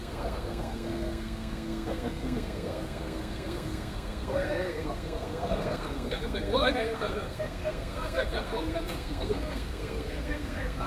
農村公園, Banqiao Dist., New Taipei City - play chess
Many people play chess, in the Park
New Taipei City, Taiwan